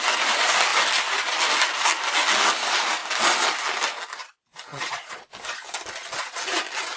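Inflated latex twisting balloons (260 size) rubbing against each other under the hands as the coiled balloon is pressed and a part is pushed into a loop, a dense scraping sound. It cuts off suddenly about four seconds in, then lighter, broken rubbing follows.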